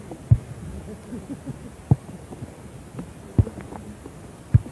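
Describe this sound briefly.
Volleyball being struck back and forth in a beach volleyball rally.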